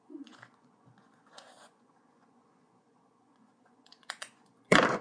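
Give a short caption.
Scissors cutting a small piece of craft material, with scattered quiet snips and clicks.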